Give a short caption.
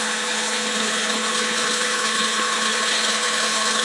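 Carbide 3D router spindle on a Shapeoko CNC running at a steady high pitch as it cuts across an MDF spoilboard, with the rush of dust extraction.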